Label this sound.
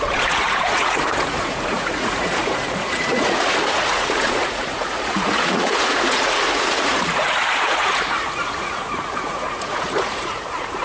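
sea waves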